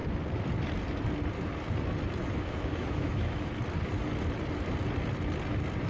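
Wind buffeting the microphone of a moving bicycle ride, a steady low rumble with a faint steady hum under it.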